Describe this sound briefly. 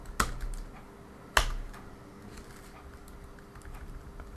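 Typing on a computer keyboard.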